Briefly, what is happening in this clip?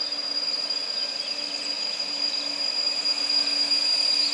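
Intercity train hauled by a Siemens Taurus (ES64U2) electric locomotive rolling slowly into the station, growing louder as it comes closer, with a steady high-pitched squeal from the train and a low hum underneath.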